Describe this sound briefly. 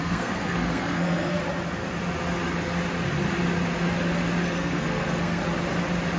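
Kawasaki R211 subway car at the platform, giving off a steady low electrical hum over a constant rumble of station noise.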